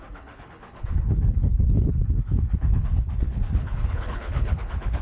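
Steam locomotive hauling a train and working hard, its exhaust puffing, under a loud uneven low rumble that jumps up about a second in.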